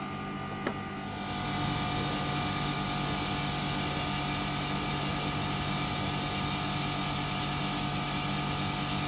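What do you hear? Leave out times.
Carrier 38QCA outdoor air-conditioning condensing unit running.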